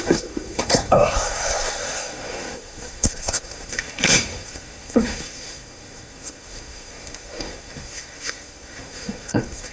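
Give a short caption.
Rustling, knocks and clicks from handling plastic tubs and opening a gecko enclosure.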